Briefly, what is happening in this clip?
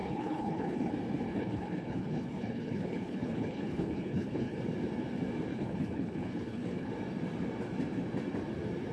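A Frecciabianca passenger train passes close by.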